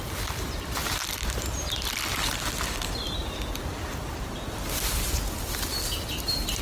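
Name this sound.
woodland ambience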